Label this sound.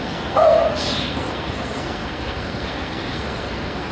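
dog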